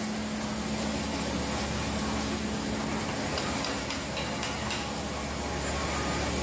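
Steady low machine hum with a steady tone from a Mitsubishi D 300 LS-S multi-unit sheet-fed offset printing press, with a few faint ticks about three and a half to four and a half seconds in.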